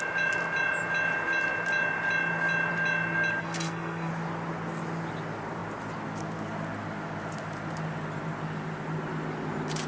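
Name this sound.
train horn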